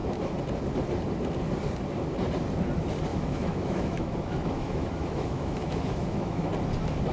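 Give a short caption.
Toyama Chihō Railway electric train running at speed, heard from inside the passenger car: a steady rumble of wheels on rails with scattered clicks.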